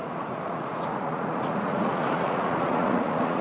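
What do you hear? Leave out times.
Steady rush of road traffic from a nearby highway.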